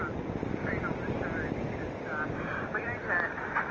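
Radio Australia's English shortwave broadcast on 9580 kHz coming from the small speaker of a Tecsun PL-660 portable receiver: a thin, faint voice half lost in static, over the steady rush of surf.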